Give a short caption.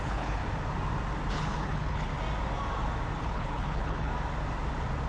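Steady low rumble of a vehicle engine running at an airport curbside, with a faint steady whine, over traffic noise.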